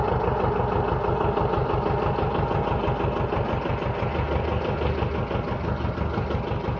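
Aircraft tow tractor's engine idling steadily, with a fast even low pulsing.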